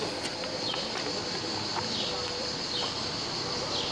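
A man chewing a mouthful of fettuccine close to a clip-on microphone, with a few soft mouth and fork clicks in the first second or so, over a steady high-pitched background drone.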